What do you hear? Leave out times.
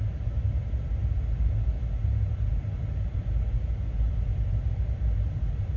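BNSF garbage train of container cars rolling steadily past a grade crossing, heard from inside a waiting car: an even, unbroken low noise from the wheels on the rails, with no horn.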